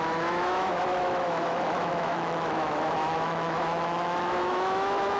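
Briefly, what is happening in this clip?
Two-stroke Honda shifter kart engine at racing speed, heard from on board the kart: a loud, buzzing note that climbs in pitch under acceleration and drops back several times as the kart goes through corners.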